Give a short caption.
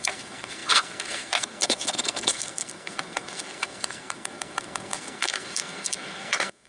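Wood campfire crackling and popping with many sharp snaps.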